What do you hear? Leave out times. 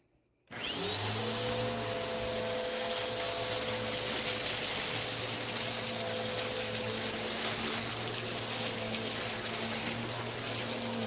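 Scattered handling clicks and rustles.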